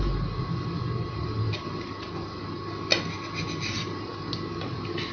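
Kitchen knife cutting through a bread omelette on a plate: a few faint clicks and taps as the blade meets the plate, with soft scraping, and one sharper tap about three seconds in. A faint steady hum sits underneath.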